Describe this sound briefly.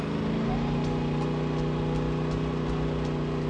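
Polaris RZR side-by-side's engine running under way.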